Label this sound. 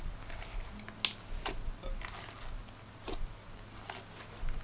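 slime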